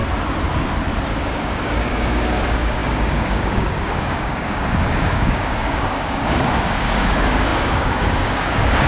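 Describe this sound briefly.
Road traffic on a town street: cars driving past with a steady tyre and engine noise.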